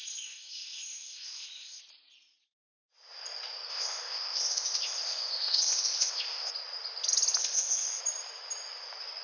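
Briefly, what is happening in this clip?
Ussher's flycatcher calling: sharp high notes over a busy chorus of high chirps.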